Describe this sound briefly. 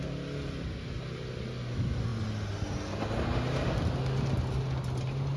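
Isuzu V-Cross pickup's diesel engine working off-road, its revs rising and falling as it labours over rough ground.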